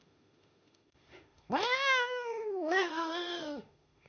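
A cat's long, drawn-out meow, about two seconds long, starting a little before halfway. It rises in pitch, then slides down in a second, lower part.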